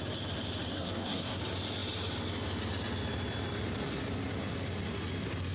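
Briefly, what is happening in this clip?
Freight train's diesel locomotives passing close by: a steady, loud low engine drone with wheels rumbling on the rails. Double-stacked container cars follow the engines.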